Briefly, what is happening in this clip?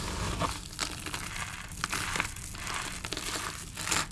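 Bare hands crushing and rubbing crumbly dried cornstarch and chalk pieces mixed with dried leaf bits. The crunching and crackling is dense and continuous, with a few brief pauses.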